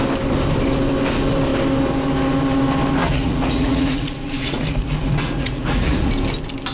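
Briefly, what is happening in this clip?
Industrial shredder and its conveyor running with a steady mechanical hum.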